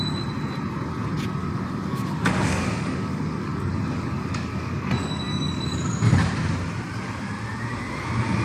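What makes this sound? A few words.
garbage truck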